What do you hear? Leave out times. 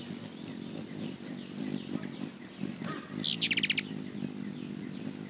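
Hummingbirds' wings humming steadily as they hover close.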